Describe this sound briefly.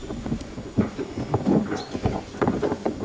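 English bulldog puppies squeaking and grunting as they tussle together.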